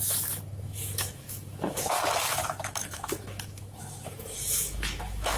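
Raw glutinous rice poured by hand into a folded dong-leaf wrapper over a layer of mung beans: the grains hiss and patter against the leaves in a few short, faint bursts.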